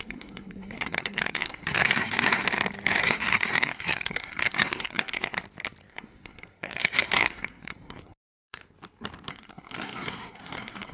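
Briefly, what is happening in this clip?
Crinkling and crackling of a foil-lined Bingo potato chips packet being handled and turned over in the hands.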